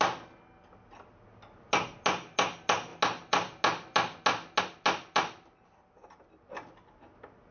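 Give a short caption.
A hammer strikes a brass drift held against a stuck pulley hub on a snowblower shaft, trying to drive the pulley back and break it free after penetrating oil. A few scattered knocks come first.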